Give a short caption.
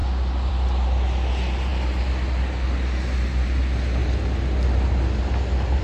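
City road traffic: cars passing on a street, a steady hum of engines and tyres over a deep low rumble, swelling a little as vehicles go by.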